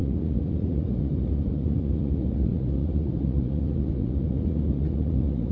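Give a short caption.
Steady cabin noise of an Airbus A320neo climbing out, a low rumble of engines and airflow heard from inside the cabin.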